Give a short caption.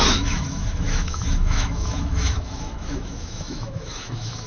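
Whiteboard duster rubbing across a whiteboard in repeated wiping strokes.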